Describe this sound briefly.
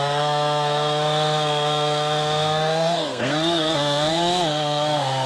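60cc Husqvarna two-stroke gas chainsaw running near full throttle while cutting through a large log.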